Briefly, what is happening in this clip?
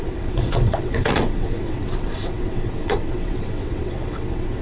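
A trading-card box being cut open with a blade and handled on a table: light scrapes and a few clicks.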